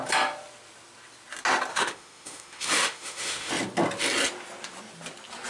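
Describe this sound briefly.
Handling noises at a portable generator's fuel tank as its fuel cap is taken off to add gasoline: a scattered series of short knocks, clicks and scrapes.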